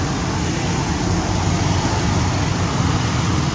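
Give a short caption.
Steady background noise with a strong low hum.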